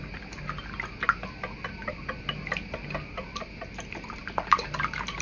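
Eggs being beaten by hand in a bowl: faint, quick, irregular clicks of the utensil against the bowl, with a little liquid sloshing.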